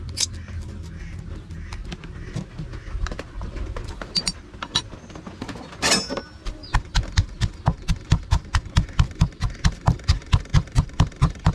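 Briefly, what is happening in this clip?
Stone pestle pounding garlic in a heavy stone mortar.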